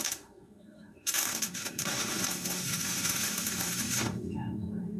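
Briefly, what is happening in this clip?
Electric arc welding on a steel bar.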